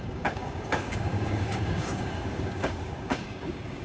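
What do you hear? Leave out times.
Passenger coaches rolling slowly past, their wheels clicking over rail joints and points.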